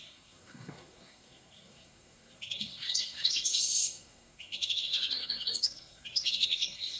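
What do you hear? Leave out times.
European goldfinch of the Balkan form (Carduelis carduelis balcanica) singing.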